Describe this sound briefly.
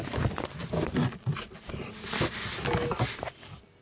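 A faint steady hum.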